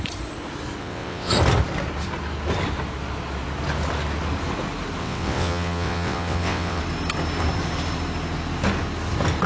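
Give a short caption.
Garbage truck's diesel engine running steadily.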